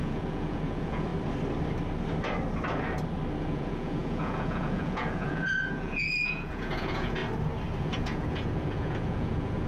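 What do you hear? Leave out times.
Tractor engine running steadily, heard from inside the cab while the buck rake carries a water trough.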